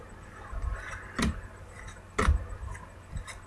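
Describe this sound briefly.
Trading cards being handled and set down.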